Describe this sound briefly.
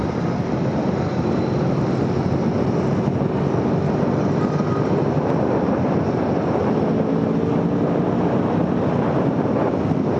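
Aprilia Tuono V4 1100's V4 engine pulling under load, its pitch climbing slowly again and again as the revs rise, over steady wind noise.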